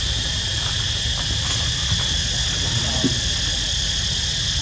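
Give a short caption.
Steady, high-pitched insect chorus in several shrill bands that never lets up, over a low rumble, with a few faint clicks.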